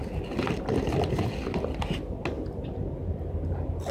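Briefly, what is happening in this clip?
Close-up crunching and chewing of Chester's Flamin' Hot Fries, a crisp corn-and-potato snack.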